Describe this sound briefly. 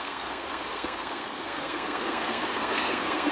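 Shallow creek rushing over stones in small white-water rapids.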